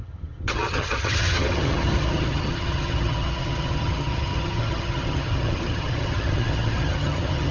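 BMW 330Ci's 3.0-litre straight-six being started: a light click, then the starter cranks for under a second and the engine catches about a second in, settling into a steady idle.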